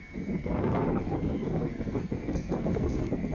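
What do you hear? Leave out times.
Wind buffeting the microphone: a loud, gusty low rumble that starts suddenly and swells and fades unevenly, with a few faint clicks in between.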